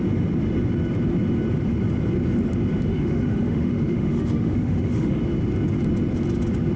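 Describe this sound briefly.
Airliner cabin noise while taxiing: the jet engines run at taxi power as a steady low rumble, with faint steady whining tones above it.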